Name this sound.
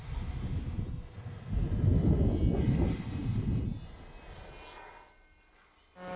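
RC plane motor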